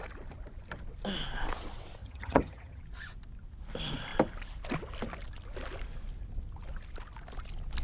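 Hooked redfish (red drum) thrashing and splashing at the water's surface beside a kayak as it is played to the net, in repeated splashes.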